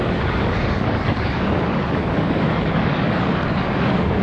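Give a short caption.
Wind rushing over the microphone of a camera moving along a road, a loud steady roar with low rumble, mixed with tyres rolling on concrete.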